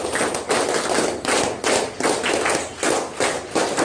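Sharp claps in a quick, uneven series, several a second, like a few people clapping by hand.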